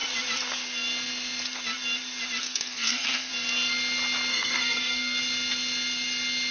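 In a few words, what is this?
crane hydraulics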